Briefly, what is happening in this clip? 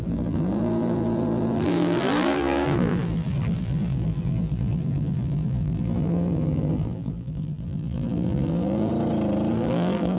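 Yamaha V-Max's V4 engine revved repeatedly from idle while the bike stands still.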